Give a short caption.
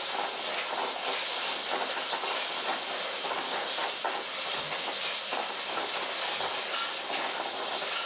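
Steady hissing, rattling machinery noise with scattered light clicks and knocks, from the mill's running wooden and iron drive gear.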